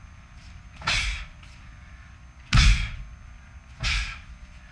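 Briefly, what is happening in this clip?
A Taekwon-Do practitioner working through a pattern.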